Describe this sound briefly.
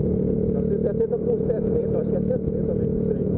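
Yamaha Factor 150's single-cylinder engine running steadily as the motorcycle cruises along the road.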